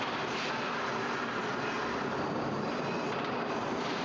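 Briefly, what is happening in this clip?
Loud, steady machinery din of a hot-forging press shop, an even noisy rush with a faint hum beneath and no distinct press blows standing out.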